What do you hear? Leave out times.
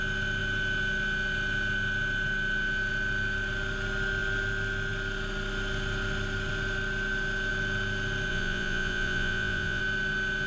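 MD500 helicopter's turbine engine and rotor running steadily in flight, heard from inside the cockpit: a constant high whine over a low, faintly pulsing drone.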